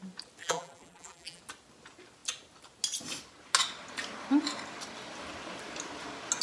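Cutlery clicking and tapping against plates and bowls, several separate strikes, with eating sounds. A faint steady hiss sets in about three and a half seconds in.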